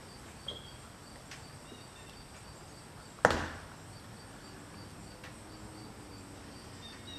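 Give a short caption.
Outdoor background with insects chirping steadily, broken by a dozen or so scattered sharp knocks and clicks of wood and tools being handled.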